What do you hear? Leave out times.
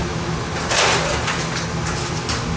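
Metal bench scraper chopping dough on a floured wooden table, its blade knocking sharply on the wood.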